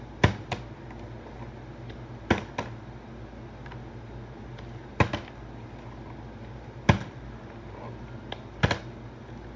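A partly filled plastic water bottle flipped and landing on a tile floor again and again: about five sharp clacks roughly two seconds apart, most followed quickly by a second, smaller knock.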